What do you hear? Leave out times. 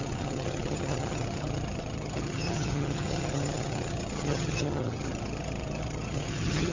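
Tractor engine running at a steady idle.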